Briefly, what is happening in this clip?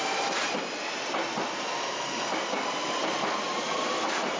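London Underground electric trains: a train accelerating with a rising traction-motor whine and repeated sharp clicks from the wheels over the rails.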